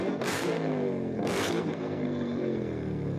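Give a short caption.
A run of supercar exhausts. First a widebody Maserati GranTurismo's V8 revving as it pulls away.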